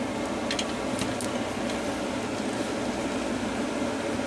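Steady ventilation hum, even and unchanging, with a few light clicks about a second in as a charger cord and its plug are handled.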